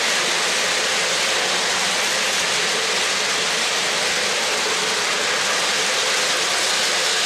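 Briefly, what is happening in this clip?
O-gauge three-rail model trains rolling past at close range: a steady mechanical rattle of metal wheels on the track and the trains' drive gearing.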